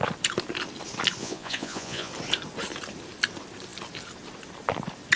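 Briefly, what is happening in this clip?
Close-miked eating: biting into and chewing a mouthful of beef tongue with rice and sambal, with many sharp wet crunches and clicks.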